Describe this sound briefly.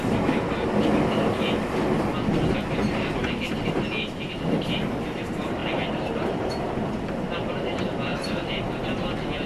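Running noise of a JR West 225 series 0 subseries electric train under way, heard from inside the car: a steady rumble of wheels on rail and motor noise, with a few louder surges.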